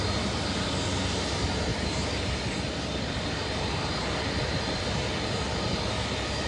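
Lockheed C-5 Galaxy's four turbofan engines at takeoff power as the jet rolls down the runway and lifts its nose: a steady noise with a faint high whine.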